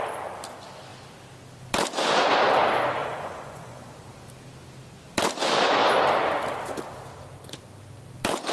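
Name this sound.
pistol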